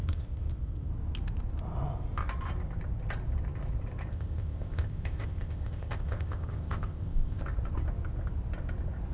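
Irregular small metallic clicks and ticks of lug bolts being handled and threaded into a car wheel hub by hand, over a steady low background hum.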